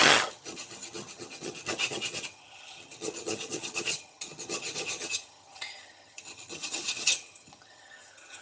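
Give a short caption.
Hand file rasping back and forth across a small cast-metal TBI throttle body part, taking off excess casting flash. The strokes come in runs of quick rasping with short pauses between them, broken by a few sharp knocks on the bench.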